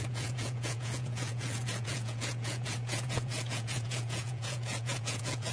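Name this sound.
cardboard cutting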